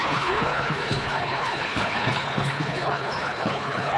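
A basketball being dribbled on the hardwood court, a few sharp bounces echoing in the hall, under the steady chatter of many voices from the crowd.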